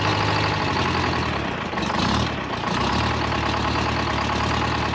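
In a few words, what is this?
diesel engine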